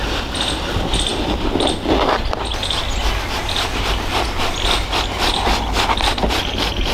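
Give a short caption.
Outdoor rural ambience of insects and birds chirping.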